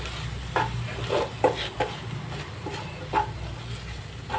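Wooden spatula stirring and scraping crushed coconut and diced green plantain around a non-stick pan: a run of irregular short scrapes over a steady low hum.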